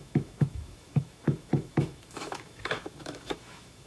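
A rubber stamp on a clear acrylic block and an ink pad tapped together repeatedly to ink the stamp: about nine sharp knocks, roughly three a second. Lighter clicks and handling noises follow.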